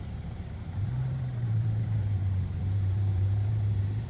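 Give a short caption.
SUVs of a police convoy driving past on a road, engines running with a steady low rumble.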